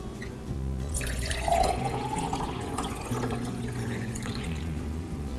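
Water poured from a plastic tub into a glass mason jar, splashing in starting about half a second in, with a faint tone that rises as the jar fills.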